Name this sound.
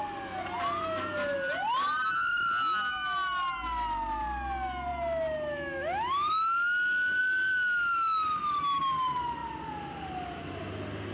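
fire truck siren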